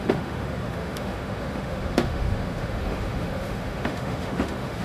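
Screwdriver working the screws on a metal RV water-heater access panel: a few sharp clicks over a steady low rumble.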